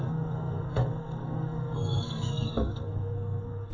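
A baking pan scrapes and rattles onto the wire rack of a Whirlpool fan oven, followed by a knock. Near the end the oven door shuts with a sharp thump. A steady hum from the running fan oven lies underneath throughout.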